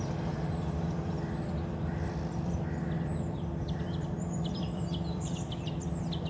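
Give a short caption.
Many birds chirping and calling, short high notes overlapping throughout, over a steady low hum.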